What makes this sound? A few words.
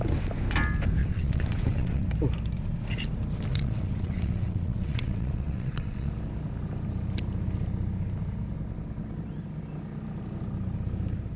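boat engine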